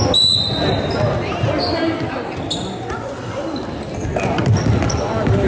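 Basketball dribbled on a hardwood gym floor in a run of repeated bounces, echoing in the hall, with voices calling out around the court and a couple of short high squeaks.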